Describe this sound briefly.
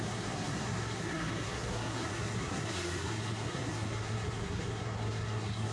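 CSX coal train led by GE AC6000CW diesel locomotives sounding its multi-chime air horn in three long blasts as it approaches and passes.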